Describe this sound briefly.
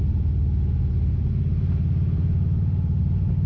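Harley-Davidson motorcycle engine running steadily under way.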